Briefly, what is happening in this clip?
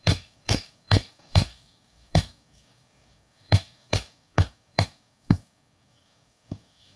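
A knife striking the top of a green wooden stake, hammering it into the ground.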